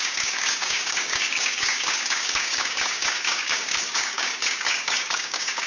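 An audience clapping loudly: dense applause with some sharp, close claps standing out.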